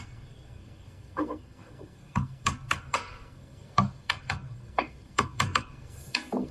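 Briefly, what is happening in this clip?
Sharp taps of a hammer on a drift driving an oil seal into the bore of a Minsk motorcycle's aluminium engine cover. About a dozen short knocks come in small bursts.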